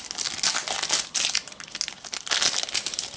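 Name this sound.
foil wrapper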